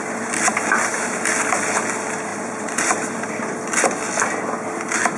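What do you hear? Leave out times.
Kitchen knife cutting an onion on a plastic cutting board.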